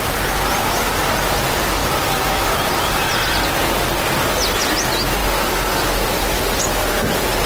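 Short, high, thin bird chirps, scattered in a few quick little groups a couple of seconds apart, over a steady outdoor background hiss.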